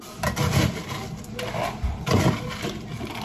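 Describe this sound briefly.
Work clatter at a coffee bar.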